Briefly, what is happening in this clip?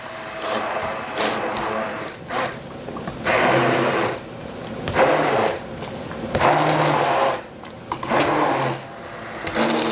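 KitchenAid immersion blender pureeing cooked butternut squash soup in a pot.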